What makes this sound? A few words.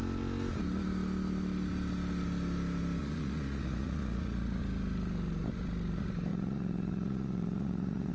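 motorcycle engine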